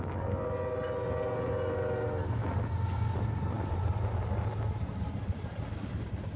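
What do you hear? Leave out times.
Union Pacific freight train's locomotive air horn sounding two chords.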